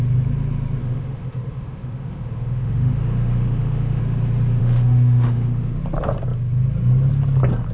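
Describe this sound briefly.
Four-wheel-drive vehicle driving slowly over a rough dirt trail.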